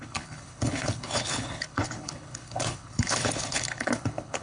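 Packaging being torn open and handled: scattered short tearing and crinkling sounds, with a sharper click about two and a half seconds in.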